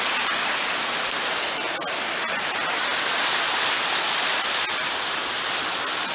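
Flooded river rapids below the bridge rushing, a steady roar of water with a few faint taps on top.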